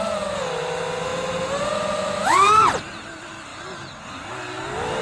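Drone motors and propellers whining at a steady pitch, then a sharp throttle punch about two and a half seconds in where the whine jumps up in pitch and loudness to drive a climb, before falling away to a quieter, lower whine that slowly rises again near the end.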